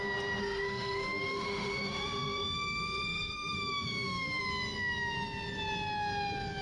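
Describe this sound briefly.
Fire apparatus siren wailing.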